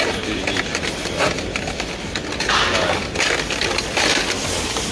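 Hot Wheels blister-card packages being handled and pulled about on a metal display peg: plastic and cardboard rustling with a few sharp clacks.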